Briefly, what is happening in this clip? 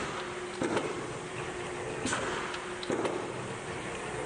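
110-ton Niagara OBI mechanical press cycling continuously.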